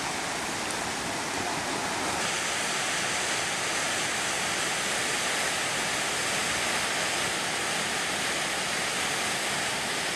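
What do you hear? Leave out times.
Flash-flood flow of muddy water laden with wood debris, a steady rushing and churning.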